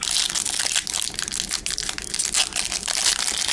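Foil trading-card pack wrapper crinkling and tearing as it is pulled open by hand, a dense run of crackles that starts about a third of half a second in.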